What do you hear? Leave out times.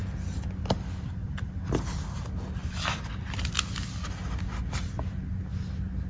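Hands handling a notebook and paper: scattered taps and clicks of fingers and nails on the cover and pages, with paper rustling and sliding as the notebook is opened and a sheet is moved across it. A steady low hum runs underneath.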